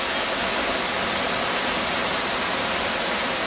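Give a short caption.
Close-up of a waterfall in full spring flow, a narrow jet falling from a rock notch and plunging into a pool, giving a loud, steady, unbroken rush of water.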